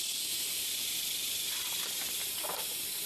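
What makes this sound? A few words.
insects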